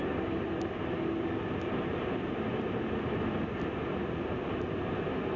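Boeing 747 cabin noise during taxi, heard inside the cabin over the wing: the jet engines running at idle and the airframe rolling along the taxiway make a steady low rumble with a faint hum.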